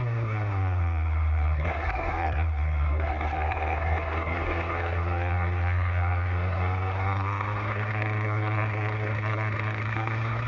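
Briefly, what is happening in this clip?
Onboard sound of a small open-wheel race car's engine at racing speed. The revs hold steady.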